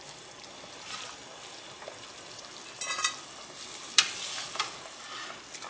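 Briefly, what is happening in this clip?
A spoon stirring and scraping through pho broth in an enameled pot, with scattered sharp knocks against the pot.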